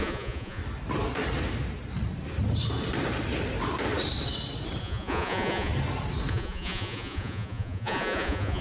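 Squash rally: the ball smacking off rackets, the walls and the floor in sharp hits spaced irregularly under a second apart, echoing in the enclosed court, with short high shoe squeaks on the wooden floor between hits.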